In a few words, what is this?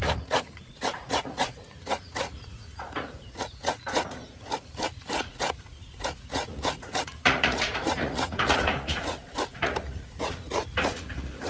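knife chopping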